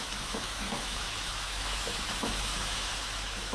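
Chunks of lamb, carrots and fresh tomatoes sizzling steadily in a pan, stirred with a wooden spatula, with scattered light taps and scrapes of the spatula against the pan.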